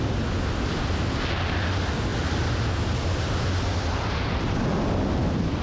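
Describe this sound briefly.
Freefall airflow blasting over an action camera's microphone during wingsuit flight: a loud, steady wind roar.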